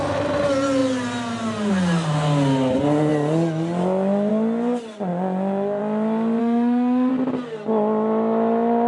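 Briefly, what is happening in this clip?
Historic rally car engines at full throttle on a tarmac stage, starting with a 1974 Ford Escort Mk1 in a hairpin. Over several passes the revs climb and drop sharply again and again with gear changes and lifting off.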